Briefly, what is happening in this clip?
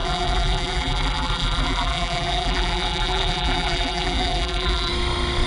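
Electric EXI 450 Pro RC helicopter in flight: a steady whine from its brushless motor and gearing, with the whir of the rotor blades.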